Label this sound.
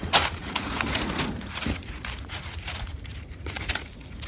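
leaves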